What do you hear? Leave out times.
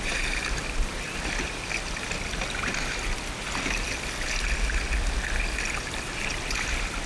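Single sculling boat being rowed: sculling oar blades dipping and pulling through the water with light splashing and gurgling, a few sharp knocks from the oars and rigging, over a low rumble that swells and fades.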